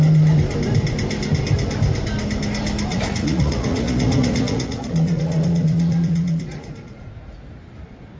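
Pedestrian crossing signal giving its rapid ticking walk signal, several ticks a second. A loud low steady drone sounds over it at the start and again about five seconds in, and the ticking stops near the end.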